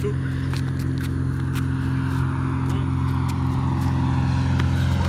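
A steady low motor hum, slowly growing louder, with scattered faint clicks.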